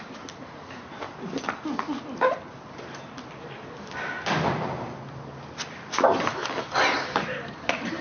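A woman's breathy vocal sounds without words, swelling twice in the second half, with a few light knocks in between.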